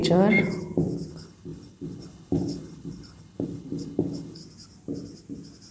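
Whiteboard marker writing in a series of short, separate strokes.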